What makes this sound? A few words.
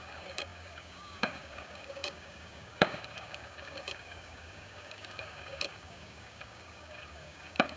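fireworks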